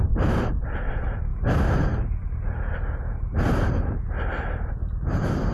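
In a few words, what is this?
breathing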